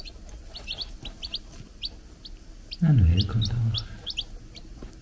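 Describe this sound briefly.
Three-day-old chicks peeping: a steady scatter of short, high cheeps, with light ticks as they peck feed from ceramic bowls.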